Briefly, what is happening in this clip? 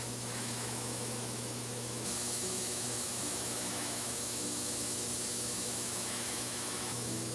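Gravity-feed airbrush spraying with a steady high hiss, over the constant low hum of shop machinery.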